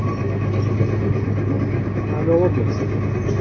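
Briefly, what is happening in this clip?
Steady low hum of an idling vehicle engine.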